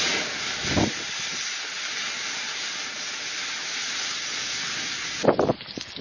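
Hot oil in a wok sizzling with a loud, steady hiss as a whole fish is dropped in to fry, with one dull thump about half a second in. The hiss cuts off abruptly near the end, leaving a few soft knocks.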